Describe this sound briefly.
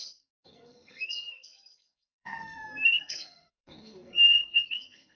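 Sooty-headed bulbul (kutilang) singing: short whistled chirps follow one another steadily.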